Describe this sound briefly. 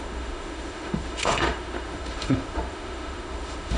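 Hard plastic parts of a jump starter's housing knocking and clattering as it is taken apart by hand. There are a couple of separate knocks.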